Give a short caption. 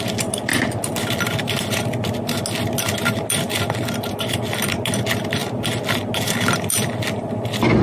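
A metal spoon clinking and scraping against a glass bowl while stirring sticky sauce into pieces of fried chicken, with a few sharper clinks.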